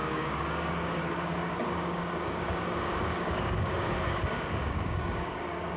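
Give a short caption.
Diesel engine of a hydraulic log loader running steadily as it loads logs onto a logging truck, with a few sharp knocks and clunks of logs and steel.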